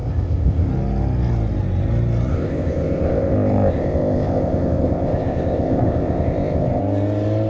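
Car engines accelerating hard, heard from inside a following car. A brief rev comes about half a second in, then a long steady climb in pitch as the cars pull away.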